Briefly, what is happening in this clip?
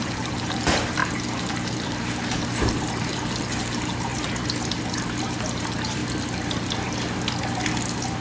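Pork belly deep-frying in hot oil under a glass lid: a steady sizzle with a few sharp pops.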